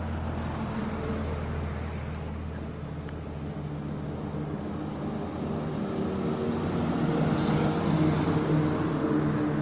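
Highway traffic passing close by: a steady rush of tyre noise with the low hum of car and truck engines. A passing vehicle fades away at the start, and the noise builds again toward the end as more vehicles approach.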